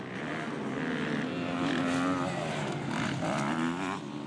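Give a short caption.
Motocross dirt bikes racing, their engines revving up and down over and over as the riders work the throttle and shift through the jumps and turns.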